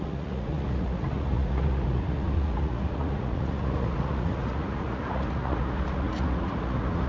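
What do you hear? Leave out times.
Steady wind and rolling noise from a bicycle moving along a paved street.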